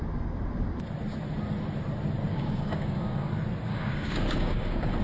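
Steady road and engine noise of a moving vehicle, heard from inside the cabin. About a second in it cuts to a vehicle driving on a wet road, with a few sharp clicks or knocks near the end.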